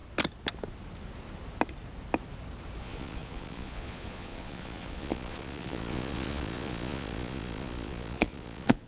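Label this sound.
wood splitting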